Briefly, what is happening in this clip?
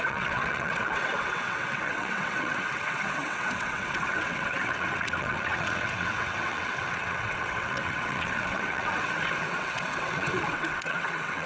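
Steady underwater ambience picked up by a diver's camera: an even hiss with a constant hum, and a few faint clicks.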